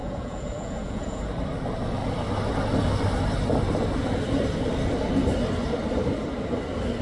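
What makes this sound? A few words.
train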